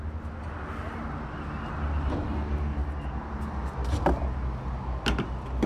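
Petrol dispenser running while fuel flows from the nozzle into a motorcycle's tank: a steady low hum with a hiss that swells and fades. Several sharp clicks come in the second half.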